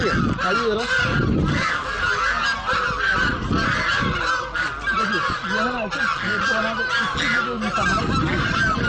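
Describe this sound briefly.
A flock of birds calling all at once, a dense continuous chatter of many overlapping calls.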